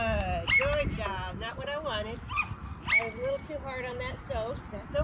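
A dog yipping and whining excitedly in a quick series of high calls that bend in pitch, with one sharper, louder yelp about two and a half seconds in.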